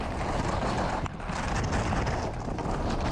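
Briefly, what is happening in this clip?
Wind rushing over the microphone during a fast downhill ski run, mixed with the skis scraping over packed, groomed snow. The noise is loud and steady, with a few brief dips.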